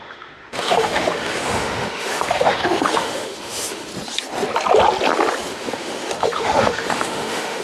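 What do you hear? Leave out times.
Wooden canoe paddle working through calm river water.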